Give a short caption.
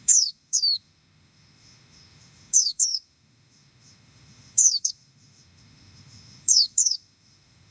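Pleci buxtoni white-eye double call.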